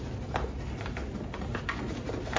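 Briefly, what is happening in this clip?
Paper flour bag rustling and crinkling as flour is poured from it into a stainless steel mixing bowl, with a scattering of short sharp crackles.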